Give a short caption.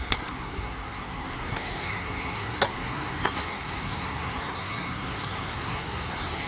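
Sharp plastic clicks and knocks from hands working on a Nanotec carp bait boat.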